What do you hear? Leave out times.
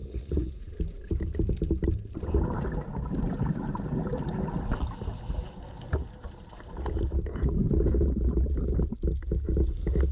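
Muffled underwater noise picked up by a submerged camera.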